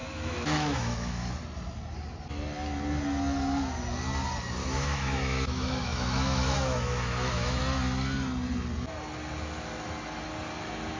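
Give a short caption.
Motorcycle engines revving, the pitch rising and falling again and again in short arcs.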